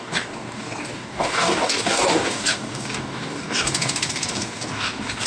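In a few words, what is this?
water splashing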